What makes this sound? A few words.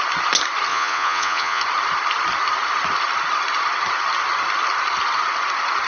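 hiss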